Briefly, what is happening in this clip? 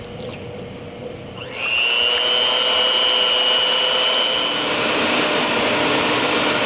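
Sharp clicks and knocks of eggs being cracked and ingredients handled over a glass mixing bowl.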